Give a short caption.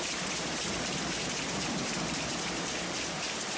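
Arena crowd applauding with loud, even clapping.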